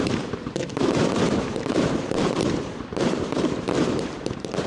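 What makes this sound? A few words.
fireworks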